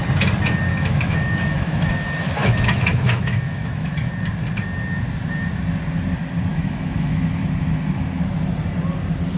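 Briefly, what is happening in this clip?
Komatsu PC200 hydraulic excavator's diesel engine running under load.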